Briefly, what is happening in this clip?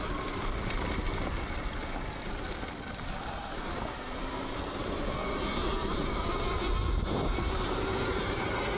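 Sur-Ron electric dirt bike being ridden: the motor's whine slowly rising and falling with the throttle over a steady rush of wind and tyre noise.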